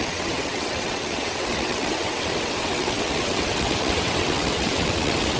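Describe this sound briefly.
Steady rush of floodwater pouring through a hydropower dam's open spillway gates into the river below.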